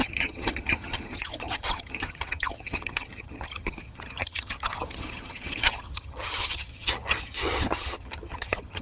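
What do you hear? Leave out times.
Close-miked chewing of crusty bread: continuous moist crunching and smacking as a person chews, with fresh bites along the way.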